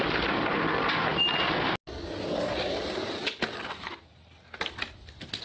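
A steady outdoor noise for about two seconds, then a sudden cut to a skateboard rolling on concrete. About a second and a half after the cut the board gives a couple of sharp clacks, it goes quieter for a moment, then a few more clacks and knocks come as it comes down.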